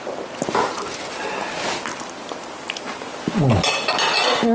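Knife and fork lightly clinking and scraping on plates as two people eat, then appreciative "mmm" hums that fall in pitch, about three and a half seconds in and again near the end.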